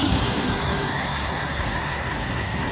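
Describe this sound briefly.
Road traffic: cars passing one at a time on wet pavement, their tyres hissing.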